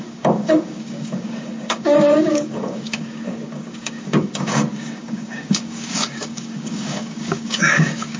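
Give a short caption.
Scattered clicks, knocks and scrapes of gloved hands handling a narrowboat's stern gland and propeller shaft while fitting greased packing rope.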